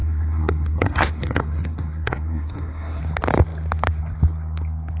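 Plastic dry bag crinkling and clicking at irregular moments as the phone inside it is handled, over a steady low rumble.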